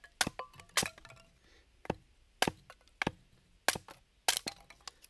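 Small hatchet chopping and splitting kindling sticks on a wooden chopping stump: about nine sharp cracks of blade into wood at an uneven pace.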